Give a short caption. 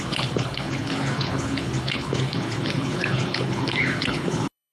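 A mother cat licking and grooming her newborn kittens.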